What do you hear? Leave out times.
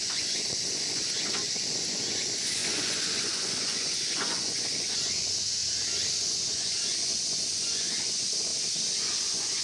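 Steady high-pitched droning of insects, with a few isolated clicks.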